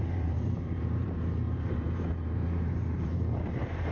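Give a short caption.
Snowmobile engine running steadily under way, heard from the rider's seat, with wind buffeting the microphone.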